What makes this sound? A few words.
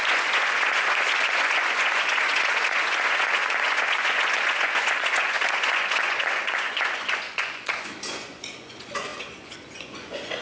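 audience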